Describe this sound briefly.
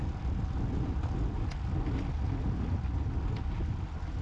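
Steady wind and road noise on a camera microphone from a road bicycle on the move.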